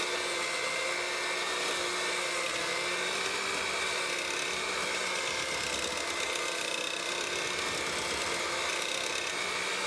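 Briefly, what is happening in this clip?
Handheld electric mixer running steadily, its beaters whipping thick cream soap paste; a steady motor whine that wavers slightly in pitch.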